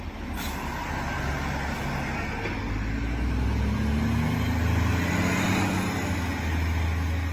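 Iveco side-loader garbage truck's diesel engine pulling away and driving past, its pitch rising as it accelerates, loudest about four and a half seconds in.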